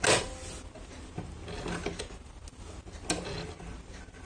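Handling noises from a Brother FS101 sewing machine being threaded: one sharp click just after the start, a smaller click a little past the middle, and faint rustling and tapping in between.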